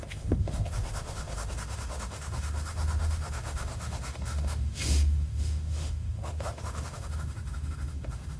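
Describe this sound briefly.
Pencil scratching on sketchbook paper in quick, short shading strokes.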